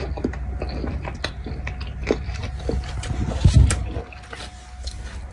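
A person chewing a bite of crunchy fresh cucumber snack (pepino loco) close to the microphone: small crunches and mouth clicks throughout, with a louder low bump a little under three and a half seconds in.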